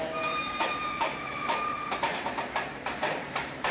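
Repeated sharp metal-on-metal blows, about three a second and uneven, as of hammering on steel. A steady high, whistle-like tone is held for a couple of seconds in the first half.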